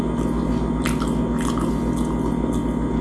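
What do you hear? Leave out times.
A person chewing food close to the microphone, with scattered wet mouth clicks, over a steady low hum.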